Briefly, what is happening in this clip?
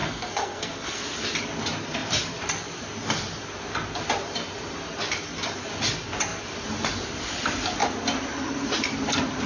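Paper baking-cup forming machine running: a rapid, irregular run of sharp metallic clicks and knocks from its forming mechanism over a steady mechanical hum and a hiss.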